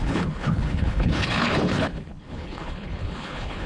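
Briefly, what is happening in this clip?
Foam packing sheets and a cardboard box rustling as they are pulled aside by hand, in irregular bursts with a few sharp knocks and clicks.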